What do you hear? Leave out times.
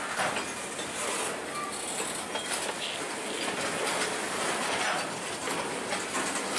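Freight train of covered hopper cars rolling past, its steel wheels clattering over the rail joints in a steady run of clacks and rumble.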